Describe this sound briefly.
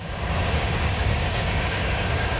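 BNSF diesel locomotive horn blowing the grade-crossing signal, two long blasts, one short and one long, as the coal train approaches.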